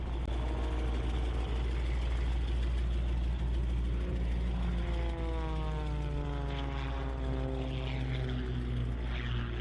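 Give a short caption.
Single-engine propeller airplanes at full power: a prop plane on its takeoff run.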